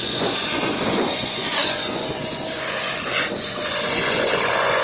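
Blade 700 X electric RC helicopter in flight: a high, steady motor and gear whine over the noise of the spinning rotor blades. The pitch wavers in the middle as it climbs and banks.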